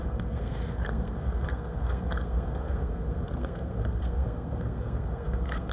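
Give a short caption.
A person chewing bread with faint clicks.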